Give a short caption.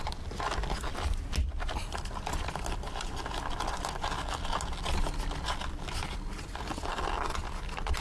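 Hands working a bundle of wires into a plastic wiring channel.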